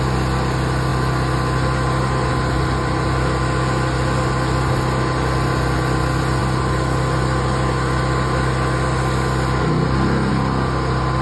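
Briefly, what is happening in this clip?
Pressure washer running steadily, a constant machine hum under the hiss of a wand spraying straight water onto concrete.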